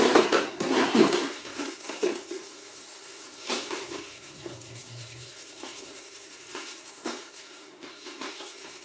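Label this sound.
rubbing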